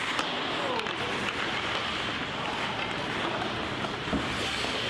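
Steady crowd noise in an ice rink: spectators shouting and cheering, with no single voice standing out.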